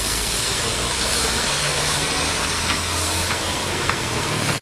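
An engine running steadily with a low hum under a general noisy haze; the sound cuts off abruptly near the end.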